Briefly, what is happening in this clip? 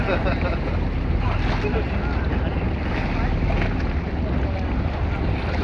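Wind buffeting the microphone over choppy sea water around an outrigger boat, with many voices calling and shouting across the water throughout and a few sharp knocks.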